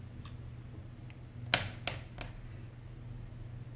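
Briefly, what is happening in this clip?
Small sharp clicks and taps from fingers handling the internal parts of an opened iPhone 8 Plus, about half a dozen spread out.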